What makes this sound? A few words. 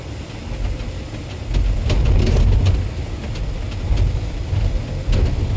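excavator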